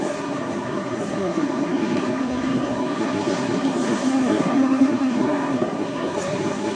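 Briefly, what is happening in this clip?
A DB Class 186 (Bombardier Traxx) electric locomotive passes close by with a steady whine from its traction equipment, growing louder as it approaches.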